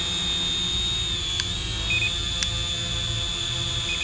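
Holy Stone HS110G quadcopter's motors and propellers hovering with a steady high-pitched whine that wavers briefly about one and a half seconds in. Short double beeps sound about two seconds in and again near the end: the drone beeps this way while it is recording video.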